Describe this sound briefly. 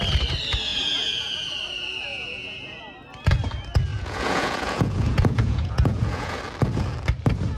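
Pyrotechnic display.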